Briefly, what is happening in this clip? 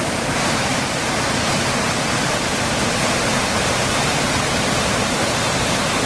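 Waterfall and whitewater cascade on a mountain river: a loud, steady rush of falling water that holds an even level throughout.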